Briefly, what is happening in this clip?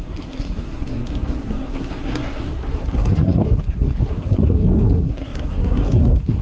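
Wind buffeting the microphone of an action camera on a mountain bike riding fast down a dirt singletrack, over a steady tyre-on-dirt rumble with scattered knocks and rattles from the bike over bumps.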